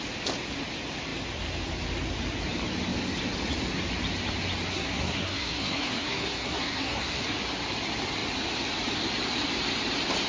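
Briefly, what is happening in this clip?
Rushing water of a shallow, rocky stream running over rapids, a steady noise that grows gradually louder.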